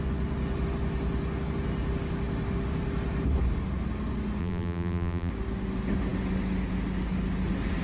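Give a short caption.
Volvo truck's diesel engine heard from inside the cab.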